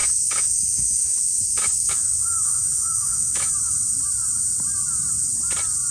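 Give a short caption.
Steady high-pitched insect chorus in summer heat.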